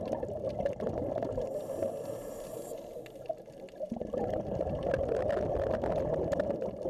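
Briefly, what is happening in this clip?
Scuba diver's breathing heard underwater.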